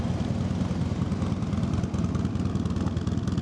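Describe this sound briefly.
2015 Harley-Davidson Street Glide Special's fuel-injected 103-cubic-inch V-twin idling steadily after start-up.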